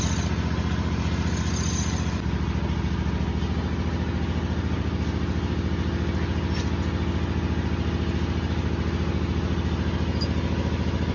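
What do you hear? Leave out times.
Metal lathe running with a steady motor hum.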